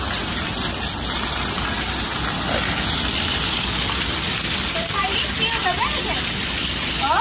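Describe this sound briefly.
Steady rush of running water, gushing and splashing.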